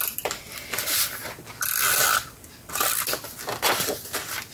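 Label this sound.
tape runner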